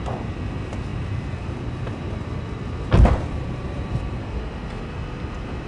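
A car door is shut once: a single heavy thud about two and a half seconds in, over a steady low rumble.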